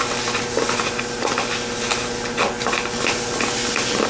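A plastic spoon stirring and mashing a stiff dough of molasses and herbal wormer powder in a plastic tub: irregular soft clicks and scrapes.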